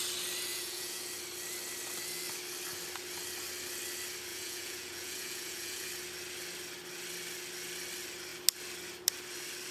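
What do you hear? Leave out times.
Lego Technic 8258 crane truck's electric motor switched on and running steadily with a whine of plastic gears, driving the crane through its gearbox on weakening batteries.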